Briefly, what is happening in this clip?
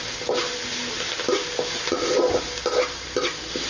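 Chopped onions, curry leaves and fennel seeds sizzling in hot oil in an aluminium kadai, with a steady hiss throughout. A metal spatula scrapes and clinks against the pan over and over as they are stirred; some clinks ring briefly.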